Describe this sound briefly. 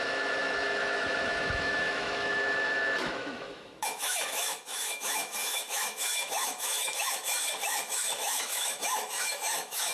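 Milling machine face milling a steel block with a 20 mm roughing end mill.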